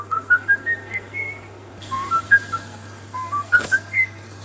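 Short, clear whistled notes, each a little higher than the last, come in three quick rising runs. A single click falls near the end.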